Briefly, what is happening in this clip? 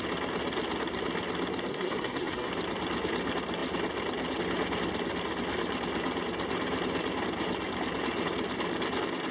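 A 6-inch scale Samson steam traction engine driving along, heard close up from the footplate: a steady, unchanging mechanical running noise.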